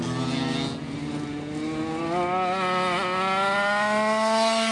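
Go-kart engine revving up, its pitch climbing steadily for about four seconds as the kart accelerates, over another engine's steady note.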